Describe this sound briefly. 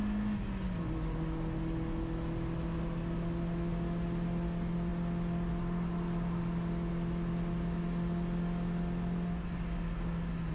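Volkswagen Polo 6N1 track car's engine heard inside its stripped cabin, driven hard on track.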